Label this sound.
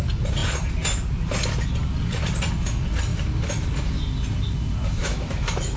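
hand tools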